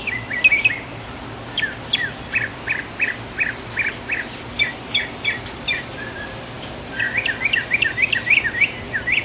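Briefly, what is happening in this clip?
Small songbird singing.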